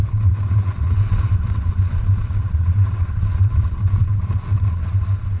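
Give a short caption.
Harley-Davidson FLHT touring motorcycle's V-twin engine running at highway cruising speed, with a steady low rumble mixed with road and wind noise.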